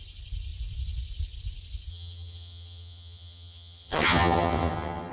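A single .45 ACP pistol shot from a Ruger 1911 about four seconds in: a sharp crack that trails off in an echo fading over about a second and a half.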